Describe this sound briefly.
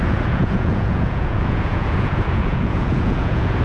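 Car driving along a city road: steady low tyre and road rumble, with wind noise on the microphone.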